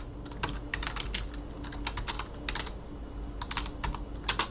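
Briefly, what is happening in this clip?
Typing on a computer keyboard: a quick, irregular run of key clicks as two words are entered.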